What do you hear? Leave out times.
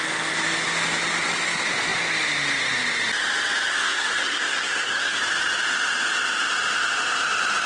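Supercharged BMW M54 straight-six in an E46 325ti Compact making a full-throttle power run on a chassis dynamometer. After a few shorter rises and dips.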